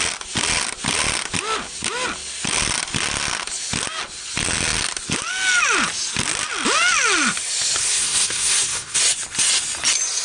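Impact wrench hammering on the nut of a makeshift bearing-cup puller, drawing the old front ball joint of a 2006 Polaris Sportsman 700 out of its housing, with short squeals that rise and fall in pitch.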